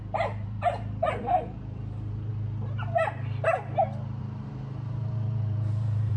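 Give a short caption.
A dog barking in short, sharp barks: a few at a time.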